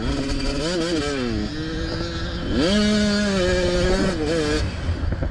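85cc two-stroke motocross bike engine revving hard, its pitch rising and falling several times as the throttle opens and closes, with a sharp climb about two and a half seconds in. A rough low rumble of wind runs underneath.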